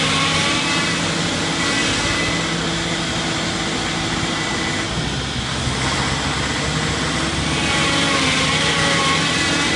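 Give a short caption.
Komatsu demolition excavator running, its engine note shifting several times.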